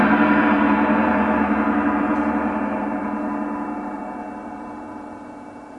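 A large orchestral gong ringing out with several steady overlapping tones, fading slowly and evenly over the whole stretch as it dies away.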